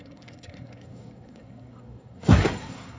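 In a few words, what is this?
gunshot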